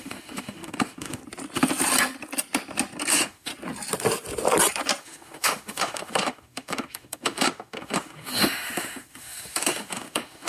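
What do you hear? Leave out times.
Handling noise from a phone being carried and moved about: irregular rustling of fabric and small knocks against the phone.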